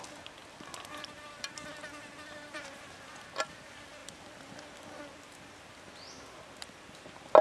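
Wood fire crackling under a pan of heating oil, with scattered sharp pops, and a low buzzing hum through the first half. A louder knock comes near the end.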